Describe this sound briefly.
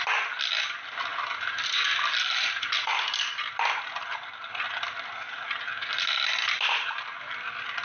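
Small balls rattling and rolling around plastic marble-run spiral funnels and clattering into a toy dump truck's plastic bed.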